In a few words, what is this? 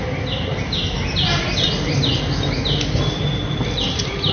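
bird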